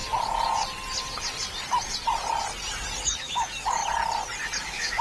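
Savanna ambience full of small birds chirping. Through it runs a repeated two-part animal call, a short note then a longer buzzy one, about every second and a half.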